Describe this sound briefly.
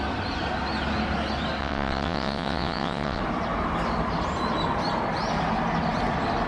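Turbofan engines of an Embraer regional jet at takeoff power, heard from afar during the takeoff roll and lift-off.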